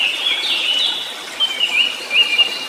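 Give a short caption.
Birds chirping and twittering in many quick, short, high notes, over a steady soft hiss.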